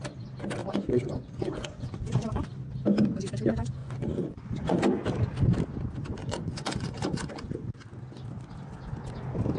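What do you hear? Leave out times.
Hands working metal pipe fittings and a plastic camlock hose coupling, with light clinks and scrapes, over muffled talk and a steady low hum.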